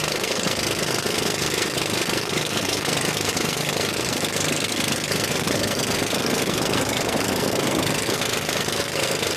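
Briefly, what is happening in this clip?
Engine of a motorised bangka outrigger boat running steadily while the boat is under way at sea, a loud, even, continuous engine noise with no let-up.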